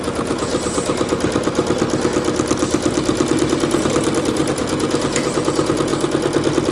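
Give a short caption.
Janome Skyline S9 computerized sewing machine stitching steadily at speed, the needle going in a fast, even rhythm.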